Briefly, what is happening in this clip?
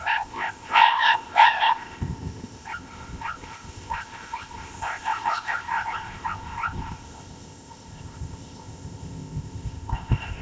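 Hunting dogs barking and yelping in quick strings of short, high calls.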